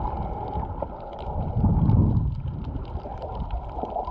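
Underwater sound picked up by a snorkeler's waterproof action camera: muffled rushing and gurgling of water that swells louder about one and a half seconds in, with faint scattered ticks.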